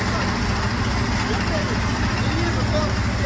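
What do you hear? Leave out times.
A steady drone with a low hum.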